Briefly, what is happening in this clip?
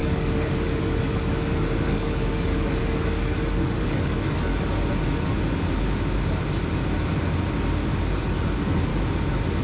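Boeing 757 cabin noise in flight: the steady rush of jet engine and airflow heard at a window seat.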